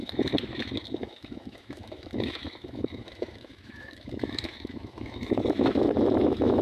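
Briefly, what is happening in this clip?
Wet netting being shaken out and small fish flapping and slapping as a fish trap's catch is emptied into a plastic crate, with water splashing and dripping. The sound is irregular.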